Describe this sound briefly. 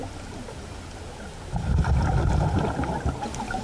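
A scuba diver breathing through a regulator underwater, heard close to the camera.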